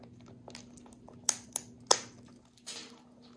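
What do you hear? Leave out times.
A cockatoo and an African grey parrot cracking pine nut shells in their beaks.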